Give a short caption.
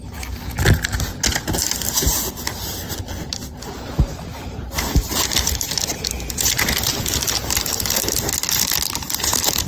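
Aluminium foil wrapper of a chocolate bar being peeled open and crumpled by hand: crinkling and tearing made of many small crackles.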